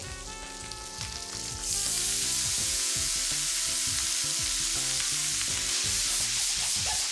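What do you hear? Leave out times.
A stainless steel frying pan with chorizo and prawns sizzles quietly.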